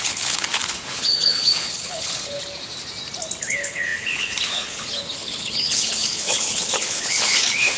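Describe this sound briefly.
Forest birdsong: several birds chirping and whistling in short, repeated calls over a light background hiss.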